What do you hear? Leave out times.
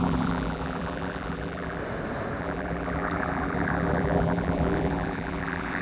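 Vehicle noise.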